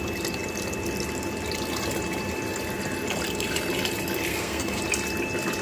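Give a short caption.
Yeast-and-water feed being poured from a plastic tub into a daphnia culture tank: a steady trickle and splash of liquid falling into water, over a faint steady hum.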